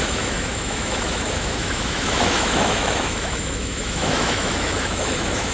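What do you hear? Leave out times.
Wind blowing across the microphone with small surf washing onto the beach.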